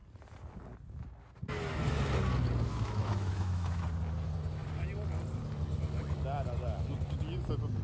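RM Taiga Varyag 550 V snowmobile engine running as the machine moves off slowly through the snow. It comes in abruptly about one and a half seconds in and then holds a steady low drone.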